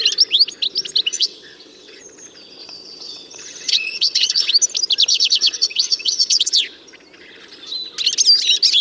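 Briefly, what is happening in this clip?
Small songbirds singing.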